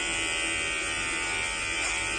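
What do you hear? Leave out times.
Electric hair clippers buzzing steadily as they are run through hair on the head.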